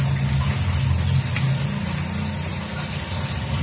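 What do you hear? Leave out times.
Shrimp and onion stir-fry cooking in its thin sauce in a wok on the stove: a steady low rumble, with a few scrapes and taps of the metal spatula against the wok.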